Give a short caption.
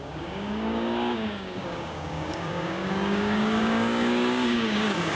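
Renault Clio rally car's engine revving hard, its pitch climbing and dropping again and again as it accelerates and shifts gear through a tarmac stage.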